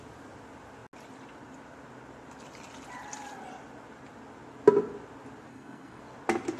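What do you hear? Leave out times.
Ground raw-mango juice being strained through a steel mesh strainer into a steel bowl: faint liquid trickling.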